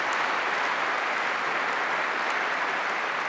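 Large conference-hall audience applauding steadily, a dense, even clapping sound.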